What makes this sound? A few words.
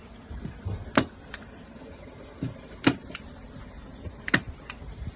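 staple gun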